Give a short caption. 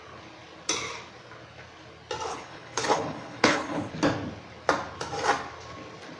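A metal spoon clinking and scraping against a wok as pieces of chicken are stirred: about ten irregular knocks.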